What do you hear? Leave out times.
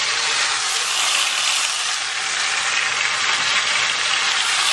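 Pinto beans with a little of their broth sizzling as they fry in a pan, the first stage of making refried beans.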